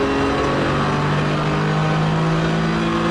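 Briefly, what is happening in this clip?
BMW E46 325ti Compact's 2.5-litre straight-six racing engine pulling hard under load, heard from inside the cabin.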